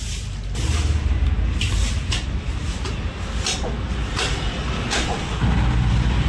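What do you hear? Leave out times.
A butcher's blade and hands working on a hanging goat carcass as it is skinned.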